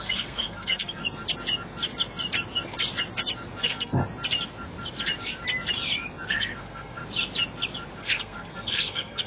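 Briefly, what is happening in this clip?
Common blackbird nestlings begging.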